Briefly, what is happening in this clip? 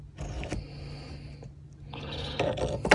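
Small metal parts of a 1965 Volvo 122S headlight dipper switch being handled and fitted back together: a handful of sharp clicks.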